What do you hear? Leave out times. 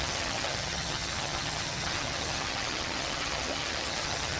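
Steady, even rush of a waterfall and the stream below it, flowing over rocks.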